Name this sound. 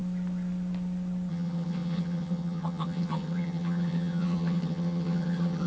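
chicken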